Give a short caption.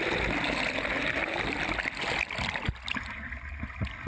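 Water sloshing and splashing around a camera skimming the sea surface beside a moving boat.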